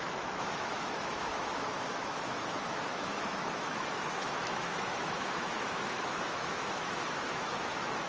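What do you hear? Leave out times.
Steady rush of fast-flowing water, an even, unbroken noise with no surges.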